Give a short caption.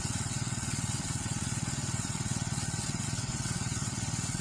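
Small petrol-engine water pump running steadily while its outlet gushes a jet of water onto the ground.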